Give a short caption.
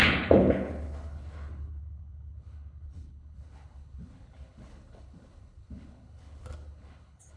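A pool shot.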